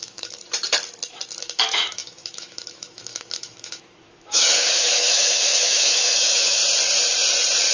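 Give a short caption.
Hot oil crackling and spitting in short uneven bursts in an aluminium pressure cooker.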